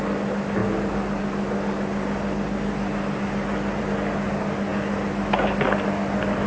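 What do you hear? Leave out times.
Helicopter circling overhead: a steady engine-and-rotor hum with a low tone that slowly grows louder.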